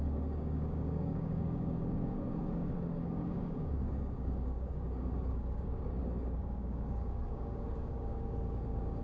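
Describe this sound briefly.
City transit bus running, heard from inside the cabin during a ride: a steady engine and drivetrain rumble whose pitch rises and falls as the bus speeds up and slows. A faint high whine glides down in pitch several times.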